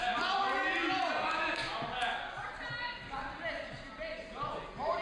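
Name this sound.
buzzer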